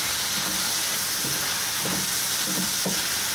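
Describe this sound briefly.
Onions and green chillies sizzling in hot oil in a pan while being stirred.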